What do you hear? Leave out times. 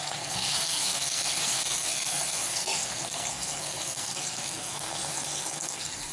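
Rice-flour-coated yam pieces deep-frying in hot oil in a kadai: a steady sizzle with fine crackling.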